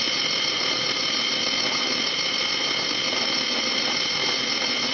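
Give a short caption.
Drill press motor running steadily with a high whine while a small bit drills closely spaced holes through sheet metal, chain-drilling to cut out a circle and slot.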